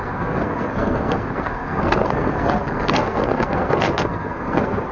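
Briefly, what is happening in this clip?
A bicycle riding through city traffic, with wind rushing over the microphone, road and traffic noise, and frequent sharp clicks and knocks.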